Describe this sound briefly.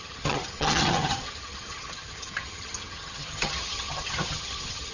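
Slices of pre-cooked sausage sizzling as they fry in olive oil in a pot.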